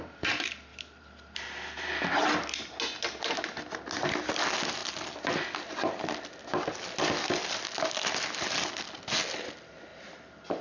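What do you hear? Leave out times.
Plastic wrapping on a sealed trading-card box and the card pack inside crinkling and tearing as it is pulled open by hand, in irregular bursts with a couple of brief lulls.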